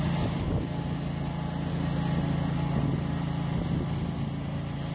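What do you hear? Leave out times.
Homemade walk-behind brush mower's engine running steadily with an even hum.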